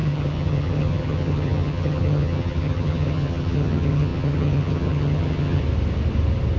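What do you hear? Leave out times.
Cabin sound of a New Flyer D35LFR diesel city bus under way.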